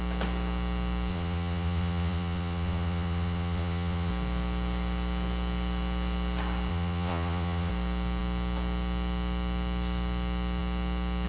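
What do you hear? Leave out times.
Steady electrical mains hum in the sound system.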